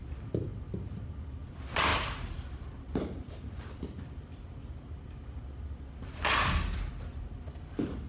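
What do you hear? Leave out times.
Baseball bat hitting front-tossed balls.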